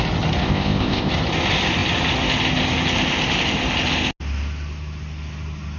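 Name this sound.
tractor engine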